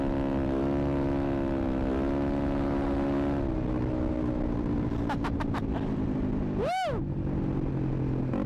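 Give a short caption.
175cc Yamaha Mio Sporty scooter engine running at steady high revs under way, its note wavering slightly.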